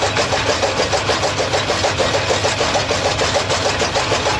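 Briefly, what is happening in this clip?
Electric fodder chaff cutter (toka).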